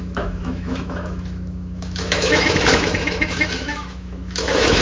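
A lawn mower's small engine is pull-started twice, about two and a half seconds apart, each pull a rapid clattering lasting about a second, over a steady low hum. The owner suspects a fouled carburetor is keeping it from running.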